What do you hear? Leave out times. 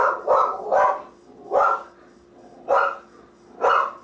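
A dog barking repeatedly, about ten loud barks, some coming in quick runs of two or three.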